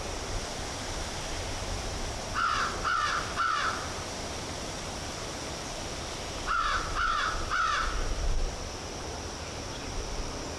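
Crows cawing: two runs of three caws each, about four seconds apart, over a steady background hiss.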